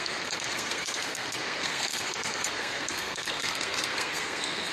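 Willow rods clicking and rustling against each other as their tops are bent down and woven into a woven willow fence: a scatter of sharp, irregular clicks, the loudest about a second in and just after three seconds, over a steady background hiss.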